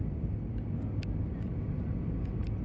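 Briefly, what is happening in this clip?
Steady cabin noise of an Airbus A320 airliner descending on approach: a low rumble of engines and rushing air heard from inside the cabin.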